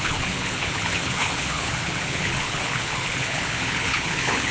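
Fish deep-frying in hot oil in large woks over gas burners: a steady sizzle, with a few sharp clinks near the end.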